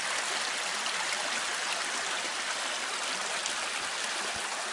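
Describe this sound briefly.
Small rocky woodland brook running and trickling over stones in a steady rush of water.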